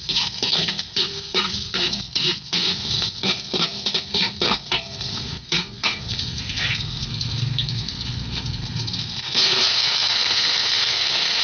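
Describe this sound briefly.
Chicken pieces frying in oil in a large metal wok, stirred with a metal spoon that scrapes and clicks against the pan.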